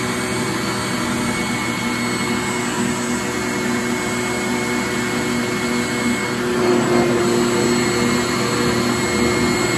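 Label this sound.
motor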